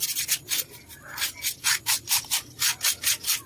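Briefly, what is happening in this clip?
Hand sanding of a driftwood table base.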